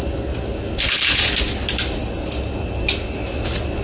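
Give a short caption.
Pieces of mackerel being laid onto jollof rice in a pot: a few short, rustling handling sounds.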